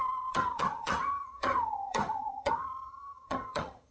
Sound effects > Other mechanisms, engines, machines
Handsaw Pitched Tone Twang Metal Foley 14
vibe, perc, shop, metal, twang, smack, foley